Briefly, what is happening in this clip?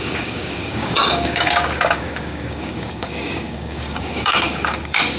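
Metal hand tools and hardware clinking and clattering as they are handled.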